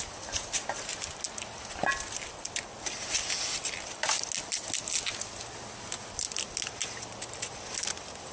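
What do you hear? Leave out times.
Cooked crab being cleaned by hand over a paper bag: irregular sharp clicks and crackles as the shell and gills are pulled and picked away, mixed with paper rustling.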